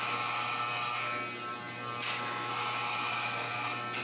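Electric hair clippers buzzing steadily with a low, even hum as a head is shaved; a short click about two seconds in.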